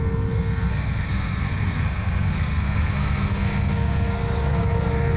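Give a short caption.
Align T-Rex 500 electric RC helicopter's rotors and brushless motor whining steadily with a low rushing noise beneath.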